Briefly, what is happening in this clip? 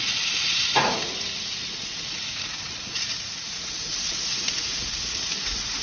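Mustard-coated beef burger patties frying on a hot flat-top griddle, a steady sizzle throughout. A few short, sharper sounds cut in.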